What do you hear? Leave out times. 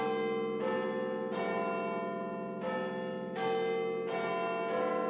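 Bells struck in a run of about seven strokes, their ringing overlapping.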